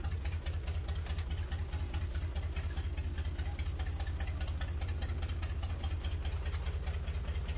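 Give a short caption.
UTB U445 DT tractor's diesel engine running steadily with a deep, fast-pulsing rumble, heard from inside the cab, with no muffler on its exhaust.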